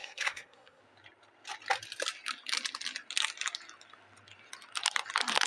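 Plastic snack wrappers crinkling and rustling in the hand as packets of chocolate cake are picked up and handled, in irregular bursts that are densest near the middle and toward the end.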